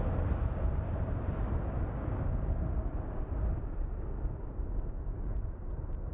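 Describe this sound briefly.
Airbus A380 on final approach with gear down, its four jet engines passing low overhead.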